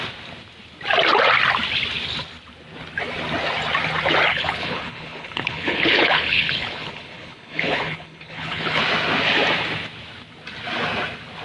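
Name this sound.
waves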